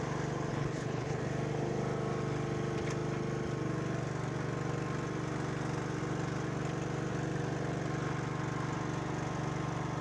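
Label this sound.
lawn mower engine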